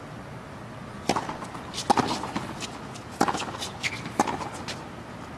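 Tennis rally on a hard court: a series of sharp pops as racquets strike the ball and the ball bounces, starting about a second in and coming roughly every half second to a second, over a steady low arena background.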